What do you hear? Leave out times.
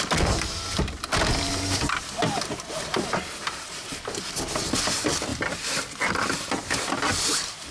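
Car occupants settling in, with door thuds, clothing rustle and seatbelts being pulled and buckled.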